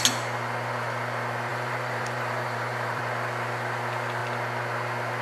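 Steady machine hum and hiss of a metal lathe in a machine shop, with a quick cluster of sharp metallic clicks just after the start and a few faint ticks later.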